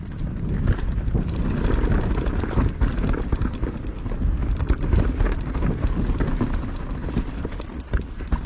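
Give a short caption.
Mountain bike riding down a dirt trail: tyres on rough ground and the bike clattering and rattling over bumps, with a heavy low rumble on the microphone.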